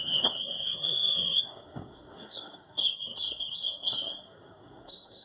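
A songbird calling: a high, wavering whistled note lasting about two seconds, then two runs of quick chirps, each sweeping sharply down in pitch.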